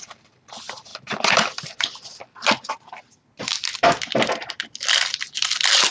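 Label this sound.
plastic wrapping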